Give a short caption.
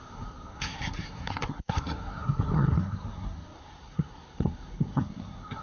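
Motorbike running along a concrete lane, heard faintly, with a low rumble and a wavering mid-pitched whine.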